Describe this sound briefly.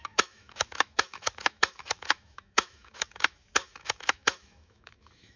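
Rapid, irregular sharp plastic clicks from a toy pump-action shotgun as its action is worked by hand.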